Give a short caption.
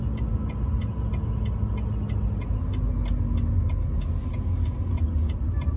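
Steady low engine and road rumble heard inside a moving truck's cab.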